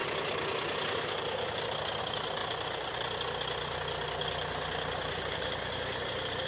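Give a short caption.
A 2005 Volvo VN heavy truck's diesel engine idling steadily with the hood open.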